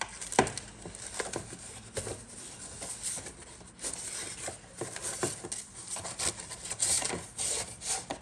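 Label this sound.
plastic bag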